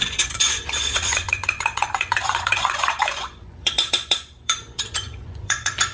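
Metal spoons clinking and scraping against the inside of a glass measuring cup as its liquid is stirred and poured: a quick, busy run of clinks, a quieter spell about halfway, then more clinks near the end.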